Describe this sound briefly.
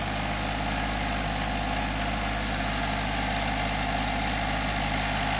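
TYM T25 compact tractor's three-cylinder diesel engine running steadily at an even, low speed.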